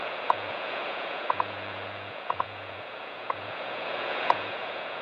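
WWV time signal received on a Belka DX shortwave receiver with its sensitivity set high, heard through a small speaker: steady static hiss with a short high tick once a second, some of them doubled. Under it, a low hum switches on and off in short and long pieces: WWV's time code.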